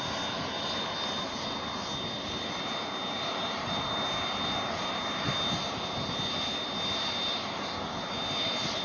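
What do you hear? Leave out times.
Cessna CitationJet CJ2's twin Williams FJ44 turbofan engines running at taxi power as the jet rolls slowly along the runway. It makes a steady rush with a thin, steady high-pitched whine.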